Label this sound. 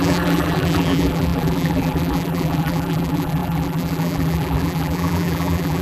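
vehicle engine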